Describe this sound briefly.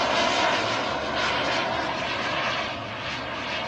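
Turbine engine of a radio-controlled model jet in flight just after a fast low pass: a steady rushing jet noise with a high whine, fading slowly as the plane pulls away.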